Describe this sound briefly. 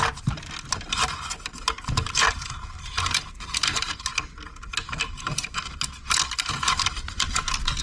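Handling noise from a plastic two-gang cut-in electrical box and its wires: irregular clicks, taps and rustles as the wires are fed into the box and the box is worked into the hole in the drywall.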